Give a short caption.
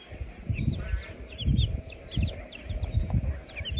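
Young chicks peeping over and over in short, high-pitched cheeps. Intermittent low rumbles come and go underneath and are louder than the peeping.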